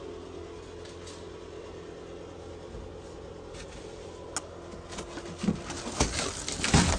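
A steady low hum, then a single click and, from about five and a half seconds in, a run of loud knocks and rustling as a hand works at the light-aircraft cabin's side-wall panel and foil-faced insulation.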